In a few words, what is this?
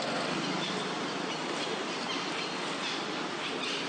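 outdoor ambience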